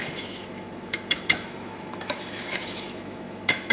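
Wire balloon whisk gently folding a creamy parfait mixture in a stainless steel bowl: soft swishing through the cream with metal clinks of the wires against the bowl, a quick run of three about a second in, another a little later, and two near the end.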